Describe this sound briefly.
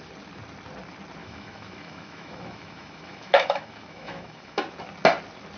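Chicken and tofu simmering in sauce in a nonstick frying pan, a faint steady sizzle.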